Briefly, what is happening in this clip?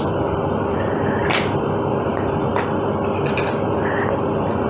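Scattered light clicks and taps, about six in all.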